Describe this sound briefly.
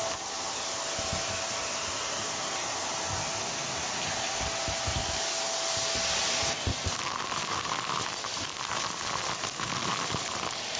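Hart stick vacuum running with a steady whine while small debris crackles and rattles up the wand as it is sucked off the carpet.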